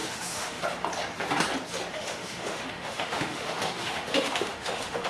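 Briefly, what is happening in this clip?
Dogs eating from their bowls after grace: irregular clinks and clicks of the bowls as they eat.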